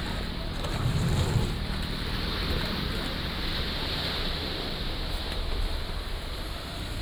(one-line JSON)
{"title": "橋仔漁村, Beigan Township - Small port", "date": "2014-10-13 16:48:00", "description": "Small port, Sound of the waves, Many tourists", "latitude": "26.24", "longitude": "119.99", "altitude": "14", "timezone": "Asia/Taipei"}